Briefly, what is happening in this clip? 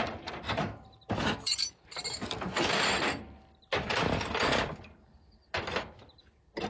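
Tools and metal parts knocking and clattering on a workbench in irregular bursts.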